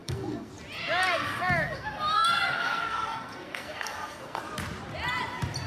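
A volleyball being hit during a rally in a gym: a sharp serve contact about a third of half a second in, then several more ball contacts. Voices are calling out around it.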